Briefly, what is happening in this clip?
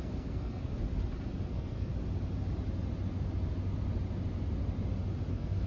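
Steady road and engine noise inside a moving vehicle's cabin.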